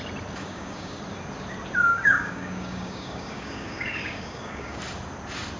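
Male banded yellownape calling: two short, loud falling notes about one and a half seconds in, then a single fainter, higher note about two seconds later.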